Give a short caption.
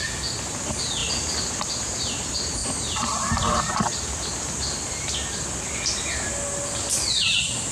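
Forest birds calling: a few sharp falling whistles and several short bursts of rapid trilled notes.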